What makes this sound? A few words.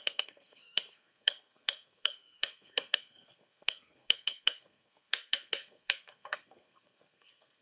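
mallet and chisel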